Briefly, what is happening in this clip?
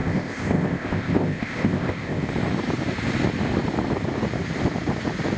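Diesel engine of a loaded Volvo articulated dump truck running steadily as it moves across the sand, under heavy wind noise on the microphone and surf.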